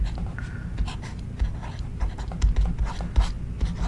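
Stylus scratching and tapping on a drawing tablet during handwriting: a string of short, irregular pen strokes over a low steady hum.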